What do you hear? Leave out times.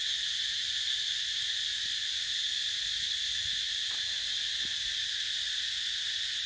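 Steady, high-pitched drone of a forest insect chorus, holding an even level with no breaks.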